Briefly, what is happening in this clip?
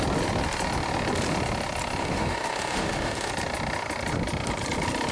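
Beta 300 RR two-stroke enduro motorcycle engine running steadily as the bike is ridden along a muddy, rutted lane.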